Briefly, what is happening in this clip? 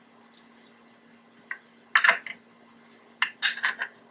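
Irregular clicks and clattering of the hitch bike rack's wheel tray and fittings being handled and adjusted by hand, in small clusters, over a faint steady hum.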